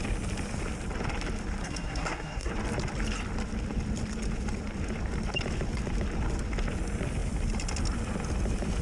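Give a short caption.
Oggi Cattura Pro mountain bike ridden fast down a bumpy dirt single track: wind buffeting the microphone, with tyres rolling over dirt and the bike's parts rattling in many short clicks and knocks.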